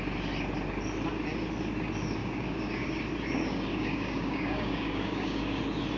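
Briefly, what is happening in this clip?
A truck engine running steadily, a constant low hum, with faint voices in the background.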